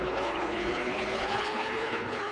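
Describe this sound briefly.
Racing motorcycles on the Bol d'Or endurance circuit at night, several engines at once, their notes rising and falling in pitch as the bikes accelerate, shift and brake through the corners and pass by.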